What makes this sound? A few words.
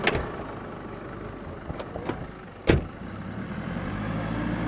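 van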